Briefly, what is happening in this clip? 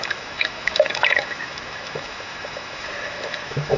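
Muffled underwater sound picked up by an action camera submerged in its waterproof housing: faint water movement swelling now and then, with scattered sharp clicks and knocks.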